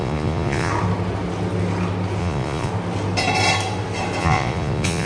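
Steel lid lifted off a kadai, then a metal ladle clinking and scraping against the pan as fish curry is stirred, with a few sharp clinks in the second half. A steady low hum runs underneath.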